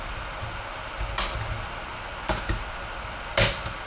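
Typing on a computer keyboard: a few separate keystrokes, three of them sharper clicks about a second apart.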